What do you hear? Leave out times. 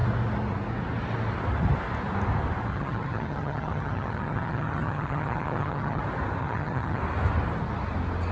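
Road traffic on a multi-lane street: cars driving past with a continuous rumble of engines and tyres.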